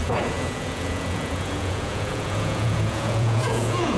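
A low, steady engine hum, growing louder about three seconds in.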